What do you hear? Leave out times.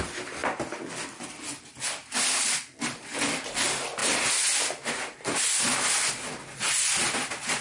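Paper wallpaper strip rustling and rubbing as it is rolled up on itself on a laminate floor, in several swishes that come and go.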